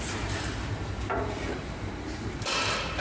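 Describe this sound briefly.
A few short knocks and scrapes of a loose sheet-metal car body panel being handled on a concrete floor.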